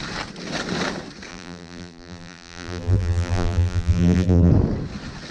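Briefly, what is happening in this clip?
Skis hissing and scraping over chopped-up snow through a run of turns, with wind rumbling on the camera's microphone.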